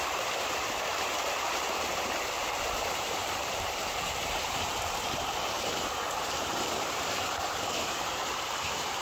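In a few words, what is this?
fish splashing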